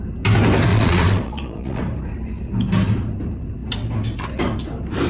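Close-miked eating sounds of a boiled red crab being picked apart by hand and eaten: a loud, noisy burst about half a second in lasting about a second, then scattered small clicks and mouth sounds.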